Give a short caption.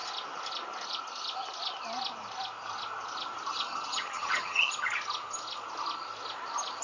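Small wild birds chirping in a few short runs of quick, high notes.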